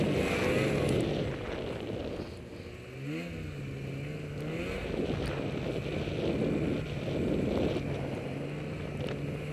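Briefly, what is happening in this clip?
Snowmobile engine running under load while riding through deep snow, its pitch rising and falling with the throttle.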